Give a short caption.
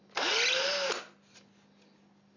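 Cordless drill boring a pilot hole, smaller than the screw, into MDF with a small twist bit.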